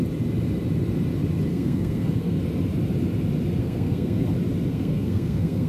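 Steady low rumble of engine and airflow noise inside an airliner's cabin in flight.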